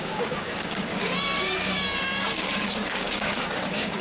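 Young children's high voices calling out and chattering indistinctly, with several voices overlapping and growing louder from about a second in.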